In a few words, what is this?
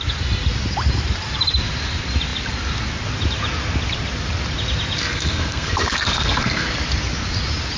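fish splash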